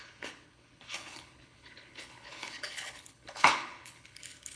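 Lure packaging handled on a table: small clicks and rustles of plastic and cardboard, with a sharp knock at the start and a louder clatter about three and a half seconds in.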